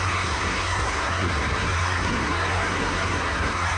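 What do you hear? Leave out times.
Diesel farm tractor engines running steadily as a John Deere tractor hauls a silage trailer up to the clamp.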